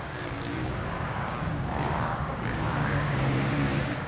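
Several motocross bikes' engines revving, rising and falling in pitch as they overlap.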